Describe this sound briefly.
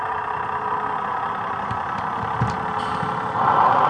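A Dapol Class 121 single-car diesel railcar model's DCC sound decoder plays a diesel engine running under power through its onboard speaker.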